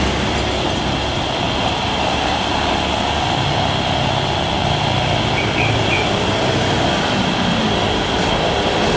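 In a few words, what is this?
jet airliner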